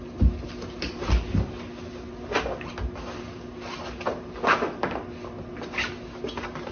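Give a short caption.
Two puppies pawing and treading on a fabric tent over a hardwood floor: scattered fabric rustles and paw scuffs.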